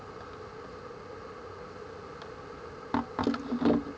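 Steady low background hiss with a faint hum, then near the end a few short knocks and scrapes as a hollow plastic toy blaster is handled and picked up off a concrete surface.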